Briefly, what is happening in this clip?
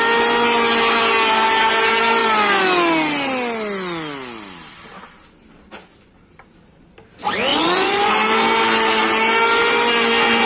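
Modern electric hand planer fitted with new TCT blades, its motor whining at full speed as it planes a board, running smoothly.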